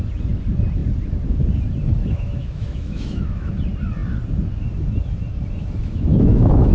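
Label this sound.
wind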